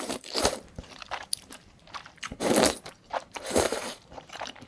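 Close-miked slurping of corn noodles from a bowl of mala tang broth, in several long slurps with wet chewing between them.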